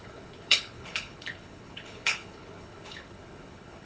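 Mouth sounds of someone chewing a spoonful of futfut, injera soaked in sunflower-seed sauce: a handful of short, soft wet clicks and smacks, two of them louder, about a second and a half apart.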